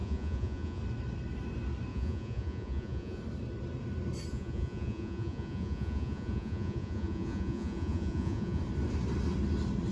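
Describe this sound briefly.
Freight train of covered hopper cars rolling through a grade crossing: a loud, steady rumble of wheels on rail, with a thin steady high tone running over it.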